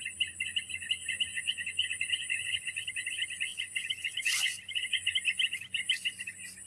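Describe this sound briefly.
Insects chirring in a fast, continuous pulse over a steady high-pitched insect whine.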